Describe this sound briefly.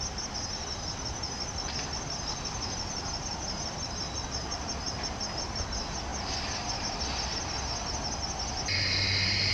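Crickets and other insects singing in an evening chorus. First comes an evenly spaced high pulsing.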